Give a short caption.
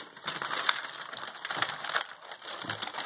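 Clicks, taps and rustles from handling a paintbrush, a wooden board and a paper drop cloth.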